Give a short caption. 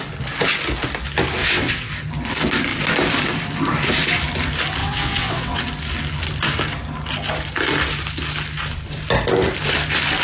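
Plastic packaging and bubble wrap crinkling and rustling as a parcel is cut open with scissors and unwrapped, with sharp snips and crackles throughout.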